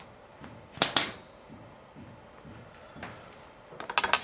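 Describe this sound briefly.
Small metal hand tools (long forceps and a helping-hands alligator clip) clicking and scraping as fine wires are fed into the clip for soldering. Light scattered ticks run throughout.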